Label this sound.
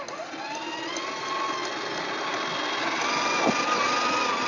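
RC car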